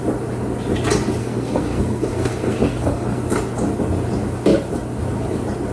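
Milk poured from a measuring jug into a plastic blender jar, a faint pour over a low steady hum, with a few light knocks, the sharpest about four and a half seconds in.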